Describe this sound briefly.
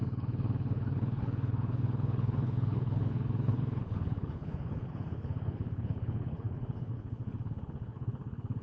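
Royal Enfield Bullet 500's single-cylinder four-stroke engine running under way.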